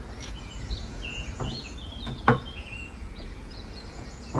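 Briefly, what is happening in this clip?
Birds chirping in short phrases over a steady outdoor background, with three short knocks.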